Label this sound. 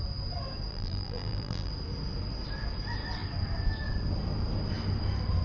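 rooster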